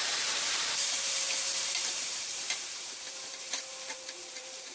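Shishito peppers sizzling in hot oil in a metal pot as soy sauce and mirin cook in, while a spatula stirs them with a few clicks against the pan. The sizzle is loud for about the first second, then drops and fades.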